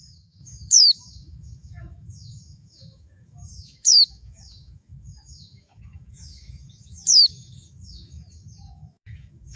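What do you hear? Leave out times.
Female white-eye (pleci) calling.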